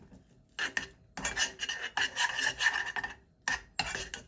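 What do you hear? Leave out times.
A spoon scraping and stirring scrambled eggs in a nonstick pot.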